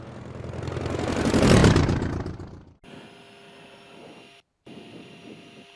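A rushing jet-engine noise that swells to a loud peak and dies away within the first three seconds. It cuts abruptly to the steady hum of a Gulfstream G-IV cockpit, with faint steady tones, as the jet taxis.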